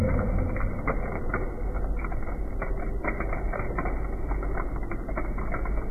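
Sticky soda slime crackling and clicking irregularly as it is stretched and drips back into a plastic tub, over a low steady hum.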